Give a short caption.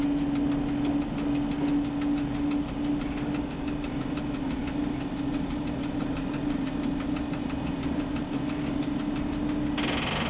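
1960 Standard streetcar (Bern series 621–630) running on its rails, heard from the driver's cab.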